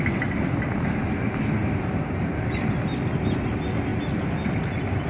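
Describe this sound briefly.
Ballast hopper wagons of a work train rolling away on the track: a steady rumble of steel wheels on rail that slowly fades.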